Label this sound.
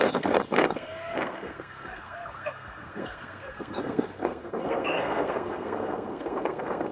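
shouting crowd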